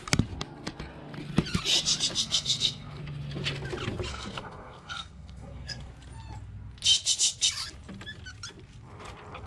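Mongoose and rat in a wire-mesh cage: a couple of sharp knocks in the first two seconds, then two quick runs of high, rapid chittering, each about a second long, around two and seven seconds in.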